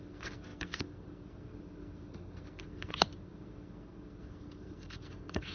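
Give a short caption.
Stiff palm reading cards being handled one at a time as the deck is flipped through.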